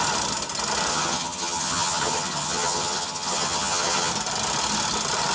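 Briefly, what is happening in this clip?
Chain hoist lifting an engine out of a lawn tractor.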